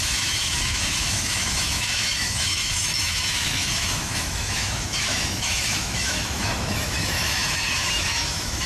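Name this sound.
freight train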